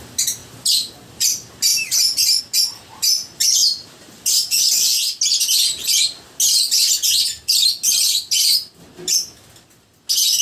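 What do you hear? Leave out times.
Lovebirds chattering in short bursts of shrill, high-pitched chirps, many in quick succession with pauses between, as a pair mates with the male mounted on the female.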